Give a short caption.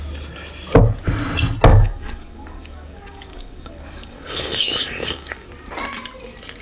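Eating rice and duck curry by hand from a stainless steel plate: fingers squelching and mixing the rice, with many sharp clinks and knocks of hands and a ceramic bowl against the steel. Chewing and lip-smacking mouth sounds run between the clinks.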